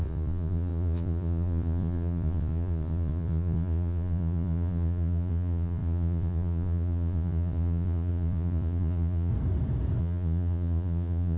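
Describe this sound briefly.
Jet airliner cabin noise heard from a window seat over the wing: a loud, even rumble of engines and airflow that holds steady throughout, with a few faint steady whines above it.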